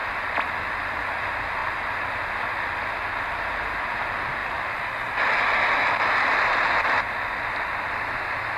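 Degen DE1103 shortwave radio in SSB mode hissing with static while scanning the band. A louder rush of noise comes in about five seconds in and lasts about two seconds, and comes again briefly near the end.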